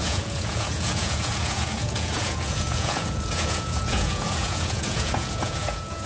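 Sliced cucumber and onion coated in chili flakes being tossed by a plastic-gloved hand in a stainless steel bowl, the vegetables shifting and rubbing against each other and the bowl with each repeated stroke.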